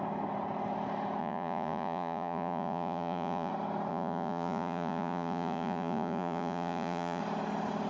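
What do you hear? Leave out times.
Floatplane's piston engine and propeller at high power on its takeoff run across the water, a steady drone with a strong low hum.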